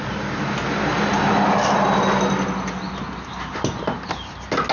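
A passing vehicle: its rushing tyre and road noise swells over about two seconds and fades away. Near the end come a few sharp clicks and knocks.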